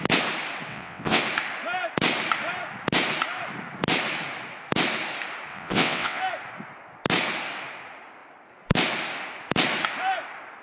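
Rifle fired in slow aimed shots from a barricade: about a dozen sharp reports, roughly a second apart at uneven spacing, each trailing off in a long echo. Several shots are followed by a short ringing tone.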